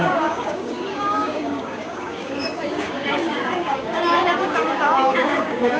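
Indistinct chatter of several people talking at once, with voices overlapping.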